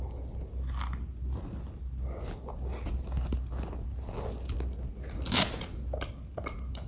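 Close-up mouth sounds of a person eating cookies-and-cream ice cream with cookie pieces in it: soft chewing with many small crunches and clicks, and one sharper crunch about five and a half seconds in. A low steady hum runs underneath.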